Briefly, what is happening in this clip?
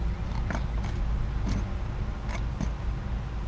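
Plastic quadcopter propellers being handled and fitted onto the motors: a few faint clicks over a steady low background rumble.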